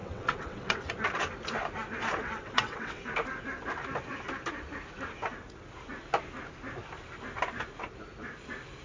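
Close-up eating sounds: chewing and lip-smacking, a string of short wet mouth clicks, densest in the first few seconds and sparser later.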